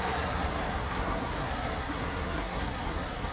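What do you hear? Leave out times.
City street traffic.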